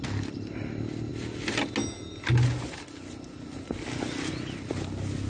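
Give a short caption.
Rustling and handling noise as the camera brushes through pear tree branches.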